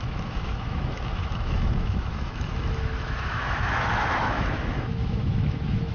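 Wind buffeting the microphone of a bike-mounted camera while riding on a road. About three and a half seconds in, a passing van's road noise swells and fades.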